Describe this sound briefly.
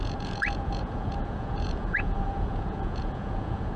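Uniden R3 radar detector sounding its Ka-band alert for a 34.6 GHz radar signal.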